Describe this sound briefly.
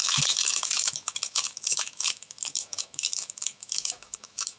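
Clear plastic candy wrapper being cut with scissors and peeled off a jelly sweet on a stick.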